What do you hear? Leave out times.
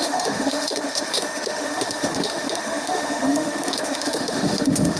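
Light clicks and taps of small screws, a hex key and 3D-printed plastic bed pulls being handled and fastened against an aluminium 3D-printer bed, over a faint steady background hum.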